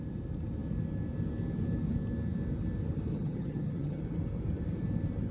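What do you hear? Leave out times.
Airbus A320's jet engines at takeoff power during the takeoff roll, heard from inside the cabin.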